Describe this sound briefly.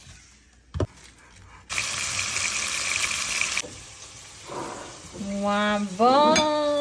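Meat and onions frying in oil in a pot.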